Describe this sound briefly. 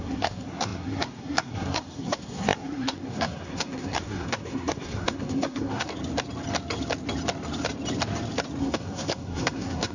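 Heavy draught horse walking.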